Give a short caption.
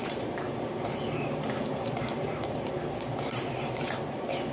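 Wax crayon scratching on paper in short, scattered strokes, over a low steady hum.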